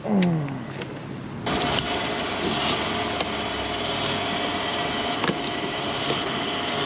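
Petrol pump nozzle dispensing fuel into a motorcycle's tank: a steady rush of flowing fuel that starts about one and a half seconds in, with scattered sharp clicks.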